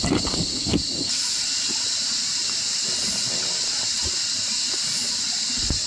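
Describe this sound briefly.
Steady high-pitched chirring of insects throughout.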